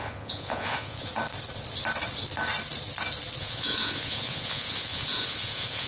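Chopped onion starts sizzling in hot oil in a wok about half a second in. A metal spatula scrapes and clinks against the wok again and again as the onion is stir-fried.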